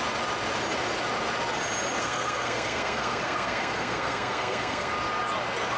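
Heavy fire trucks idling in steady street noise, with a short warning beep repeating about once a second.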